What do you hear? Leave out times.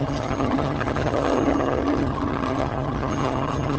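Mountain bike rolling down a dry dirt trail, heard from the rider's own bike: a steady rattle and whir of tyres and frame over packed dirt and loose stones, with a constant hum underneath.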